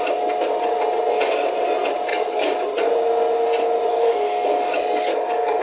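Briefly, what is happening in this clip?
Electric drive motors and gears of an Amewi 22500 1:14 RC wheel loader whining and grinding as the bucket is worked under radio control.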